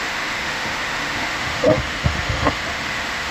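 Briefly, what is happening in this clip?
Steady hiss and electrical hum of control-room equipment and its open audio line, with faint steady tones.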